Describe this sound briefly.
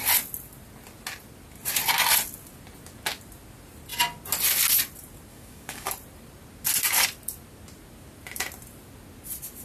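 Crisp baked flatbreads being lifted off baking paper and set down on a wire cooling rack.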